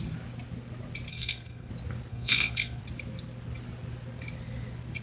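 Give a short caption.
A few sharp clicks and clacks of die-cast Hot Wheels toy cars being set down on a tile floor.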